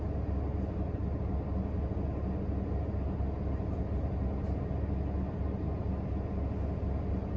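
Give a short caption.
Nova Bus LFS Artic articulated diesel bus, heard from inside the passenger cabin: a steady low engine drone with road noise, unchanging throughout.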